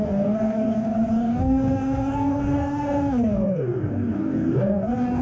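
FPV racing quadcopter's Hyperlite 2207 1922kv brushless motors and propellers whining at high throttle. The pitch drops low about three and a half seconds in as the quad rolls over, then climbs back up as it levels out. The sound cuts out briefly near the end.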